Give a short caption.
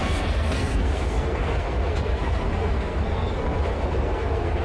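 Subway train running, heard from inside the car.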